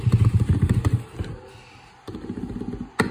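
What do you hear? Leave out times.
Lubed Razer Huntsman Mini optical-switch keyboard being typed on in fast bursts, with deep, muffled clacks.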